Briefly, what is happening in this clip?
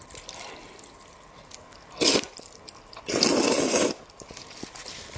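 Wet eating sounds of a person eating braised pork and curry with rice.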